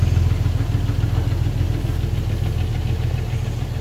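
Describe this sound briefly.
Jeep Cherokee XJ's 4.0-litre inline-six running with a rapid, even ticking knock, a really bad ticking, knocking, grinding sound.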